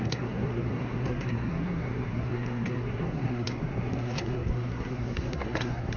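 Small scattered clicks and ticks of a die-cast metal toy car being handled and turned over in the fingers, over a steady low hum.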